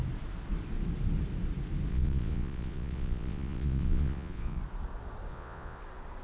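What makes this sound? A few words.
rain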